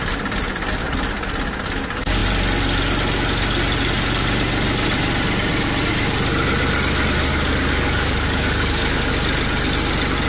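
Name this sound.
motor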